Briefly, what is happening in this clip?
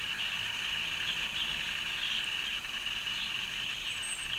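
Outdoor garden ambience: a steady high-pitched chorus-like hiss and a low distant rumble.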